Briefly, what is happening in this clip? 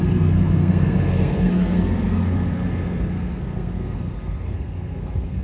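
Class 222 Meridian diesel multiple unit pulling out and accelerating past, its underfloor diesel engines running hard with a low drone whose pitch climbs as it picks up speed. Wheel and running noise swell as it passes.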